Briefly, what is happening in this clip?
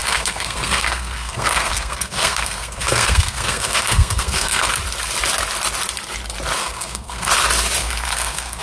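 Rice paper salad being tossed by a gloved hand in a stainless steel bowl: a continuous, uneven crinkling and rustling of the rice paper strips as they are lifted and turned over.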